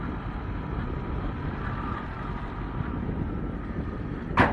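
Steady low rumbling noise outdoors, with a single short sharp click about four and a half seconds in.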